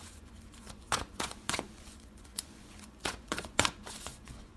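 A deck of oracle cards being shuffled by hand, giving irregular soft clicks and slaps of card against card.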